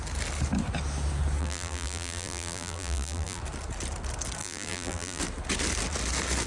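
Thin plastic bag crinkling and rustling as it is opened and handled, with a couple of soft knocks about a second in and a louder burst of crinkling a little past halfway. A steady low rumble runs underneath.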